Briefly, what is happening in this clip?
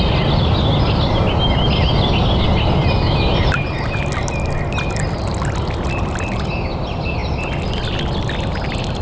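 Birds chirping in the background over steady room noise.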